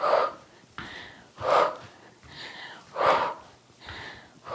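A woman's heavy breathing from cardio exertion, close on a clip-on microphone: a strong exhale about every one and a half seconds in time with her steps, with fainter breaths between.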